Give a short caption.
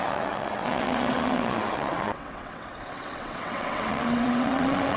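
Heavy trucks driving past and pulling away, their diesel engines climbing in pitch and dropping at each gear change.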